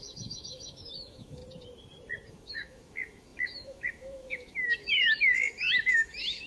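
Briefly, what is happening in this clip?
Birds chirping and singing.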